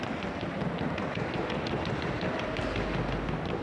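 Quick, even hoofbeats of a Colombian trocha mare on the wooden sounding board (tabla), several sharp clicks a second. They stop just before the end.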